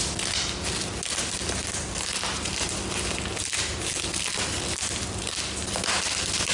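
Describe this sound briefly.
Blocks of white gym chalk, fresh and reformed, being crushed by hand: dense, irregular crunching and crackling as the blocks snap and crumble into chunks and powder.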